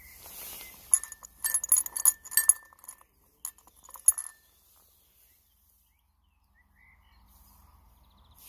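A quick run of sharp clicks and light clinks with a brief ring as the T4E HDS 68 shotgun is handled with its barrels tipped open, lasting a few seconds and stopping about halfway through.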